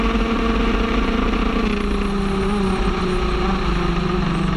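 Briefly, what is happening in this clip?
Stage6 R/T big-bore two-stroke racing scooter engine heard onboard at high revs.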